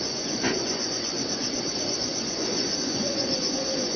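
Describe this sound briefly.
A steady, high-pitched chorus of insects.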